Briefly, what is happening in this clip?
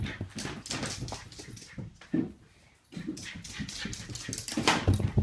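A small dog making noises while play-fighting.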